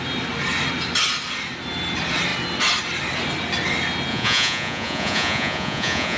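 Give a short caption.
Metal cooking tool clanking against a large iron tawa.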